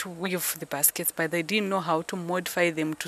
Office of Basilwizi Trust, Binga, Zimbabwe - Abbigal Muleya - they teach me what i don't know...
Abbigal describes her work with rural women, the partnership she experiences “they teach me what I don’t know, and I teach them what they don’t know”… and she relates how she re-tells information she has gathered in online research to the local crafts women so that together with them, and based on their knowledge and skills, new products and new ways of production can be developed …
The recordings with Abbigal are archived here: